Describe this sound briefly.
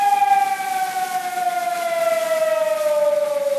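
Seismic alert siren sounding for an earthquake drill, holding one steady tone.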